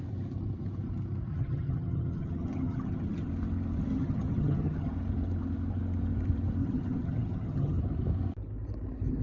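Boat motor running steadily at low speed, a low even hum, with wind rushing on the microphone. The sound changes abruptly about eight and a half seconds in.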